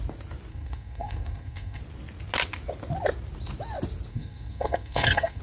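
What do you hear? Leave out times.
Spurfowl beaks pecking fast at seed in a plastic bottle feeder, a faint quick patter of taps, with a few louder sharp knocks.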